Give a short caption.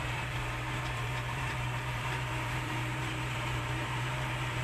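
JCB backhoe loader's diesel engine running steadily under way, heard from inside the cab as a constant low drone, with scattered light rattles.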